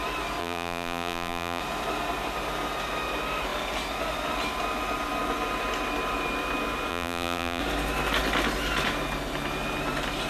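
LG Hom-Bot robot vacuum running, a steady motor and fan hum with a faint whine, broken by a brief clatter of clicks about two-thirds of the way through.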